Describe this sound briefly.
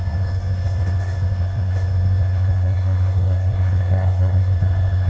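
Diesel locomotive engine running steadily with a strong low drone.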